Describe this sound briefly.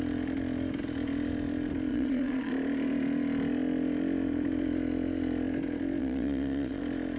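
Vehicle engine running under way.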